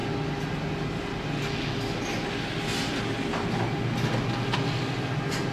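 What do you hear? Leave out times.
Car assembly plant machinery running: a steady hum with a few held tones.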